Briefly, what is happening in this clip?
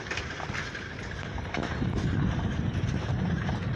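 Road noise of a moving vehicle.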